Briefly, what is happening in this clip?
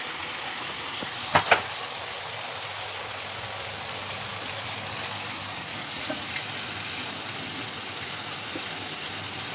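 Diced chicken breast sizzling in oil in a frying pan, a steady frying hiss.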